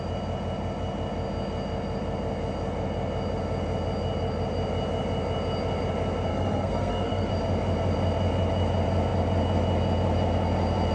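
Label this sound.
diesel locomotive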